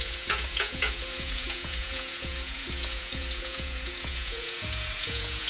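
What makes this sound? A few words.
frying meat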